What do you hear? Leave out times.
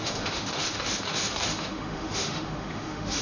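Hand spray bottle misting hair: a quick run of short hissing sprays.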